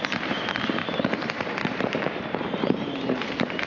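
Many fireworks and firecrackers going off at once: a dense, continuous crackle of overlapping pops and bangs with no single standout blast.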